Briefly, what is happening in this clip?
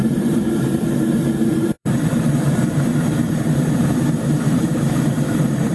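LPG (propane) burner firing into a homemade gas-cylinder melting furnace: a loud, steady rush of gas flame as the furnace heats for a test melt of aluminium.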